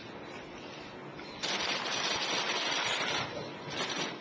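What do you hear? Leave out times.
Press photographers' camera shutters clicking rapidly, many cameras at once. The clicks come in dense bursts.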